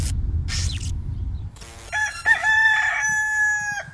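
A rooster crowing once, a long cock-a-doodle-doo that rises at first and then holds one steady pitch to a sudden stop. Before it, a loud low rumble with two short hissing swooshes fills the first second and a half.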